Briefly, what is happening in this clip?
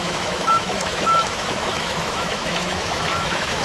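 Stream water running steadily.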